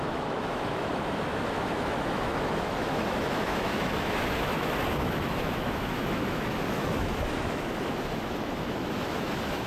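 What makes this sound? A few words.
river rapids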